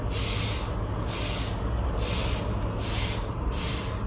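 Handheld plant mister spray bottle squeezed over and over, giving a string of short hissing sprays of fine mist, about one a second.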